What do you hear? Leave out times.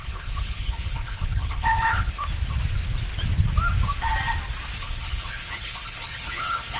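Many birds calling, with short calls repeated and overlapping all through, over a low rumble.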